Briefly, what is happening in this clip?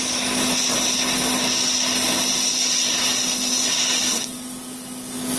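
TIG welding arc hissing steadily over a steel fuel-rail fitting, breaking off briefly several times as the torch is lifted and restarted. This is a smoothing pass over a finished weld, reheating it red hot to even out the bead and check it is fully fused.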